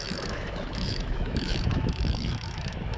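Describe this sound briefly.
Spinning reel being cranked to bring in a hooked fish, its gears and ratchet clicking.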